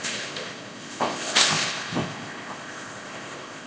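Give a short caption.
Hockey play in an echoing rink: a handful of sharp cracks of sticks and puck striking the boards.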